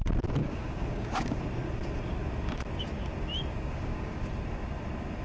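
Loud steady rumbling noise from the phone's microphone as it is carried and handled, with a few sharp clicks, the strongest about a second in, and two short high squeaks just past the middle.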